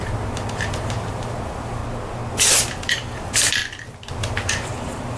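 Aerosol spray paint hissing from a rattle can in two short bursts about a second apart, near the middle, as paint is sprayed through a leafy branch laid as a stencil.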